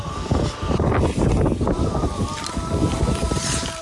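Wind buffeting the microphone: a gusty low rumble that eases off toward the end.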